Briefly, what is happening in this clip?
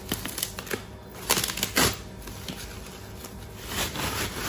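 A white protective wrap rustling and crinkling as it is lifted out of a cardboard monitor box, with scattered light knocks from the cardboard being handled.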